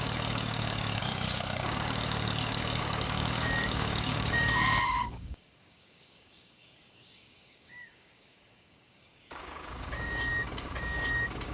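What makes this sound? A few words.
tractor engine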